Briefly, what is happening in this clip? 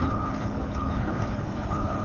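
Komatsu PC200LC-8 crawler excavator travelling on its tracks.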